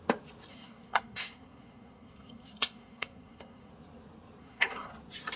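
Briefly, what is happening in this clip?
Pages of a hardcover picture book being turned by hand: a string of short paper flips and rustles, several of them in quick pairs.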